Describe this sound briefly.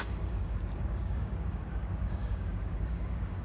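Steady low background rumble.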